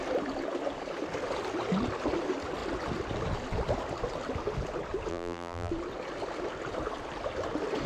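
Shallow, fast river running over rocks and breaking around the wader's legs: a steady rush and babble of water.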